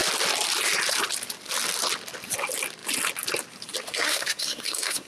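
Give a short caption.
Clear cellophane bag holding plastic model-kit sprues crinkling and crackling as it is handled, starting suddenly and going on in irregular fits with brief lulls.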